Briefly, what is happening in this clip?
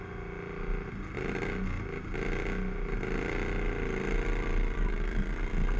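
Modified garden tractor engine running at full throttle under load, pulling a weight sled.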